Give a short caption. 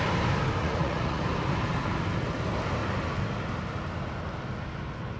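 Boeing 777-300ER's GE90 turbofans on landing.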